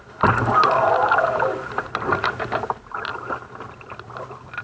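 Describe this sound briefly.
An RS700 sailing skiff moving fast: water rushing and splashing against the hull.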